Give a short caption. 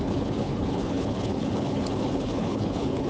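Steady low rumble of road and wind noise inside a moving vehicle, picked up by a dash-cam microphone.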